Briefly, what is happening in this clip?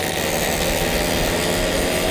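Yamaha RX-King two-stroke single-cylinder motorcycle engine running under way, its revs rising and falling as the rider accelerates and eases off.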